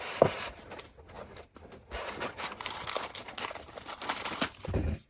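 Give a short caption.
Unboxing a small network switch: cardboard box and plastic packaging rustling, crinkling and tearing, with light knocks as parts are handled. It comes in bouts.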